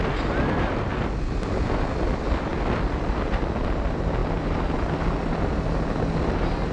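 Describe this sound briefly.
Wind rushing over the microphone of a BMW G310GS single-cylinder motorcycle riding at road speed, with its engine running under the wind.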